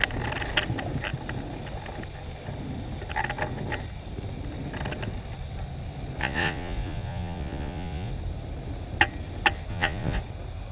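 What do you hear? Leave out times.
Hot air balloon basket creaking and clicking as it hangs in flight.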